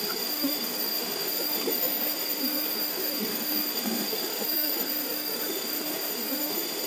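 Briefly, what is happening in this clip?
Steady rushing and babbling of fast-flowing water in a shallow irrigation channel.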